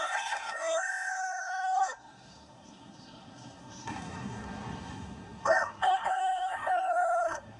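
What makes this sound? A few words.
rooster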